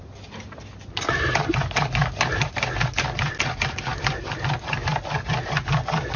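Hand roller (brayer) rolled quickly back and forth over a cast iron surface plate, spreading marking blue for a fit test, with a tacky crackle of sharp clicks in a steady rhythm of about three to four strokes a second. It starts about a second in and stops near the end.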